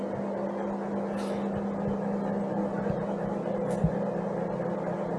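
Steady low electrical hum of room tone, with a faint click about three and a half seconds in.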